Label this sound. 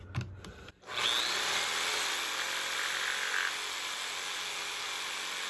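jigsaw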